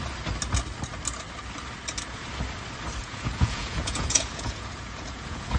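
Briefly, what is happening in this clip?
Steady rain pattering on the tent and car, heard from inside, with scattered sharp ticks and knocks.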